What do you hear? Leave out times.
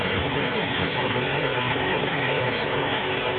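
A steady high-pitched whine from a stepper motor on a Prusa Mendel 3D printer. It comes in suddenly and holds one pitch over a constant hiss.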